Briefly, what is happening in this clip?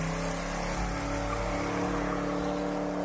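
A car doing a burnout.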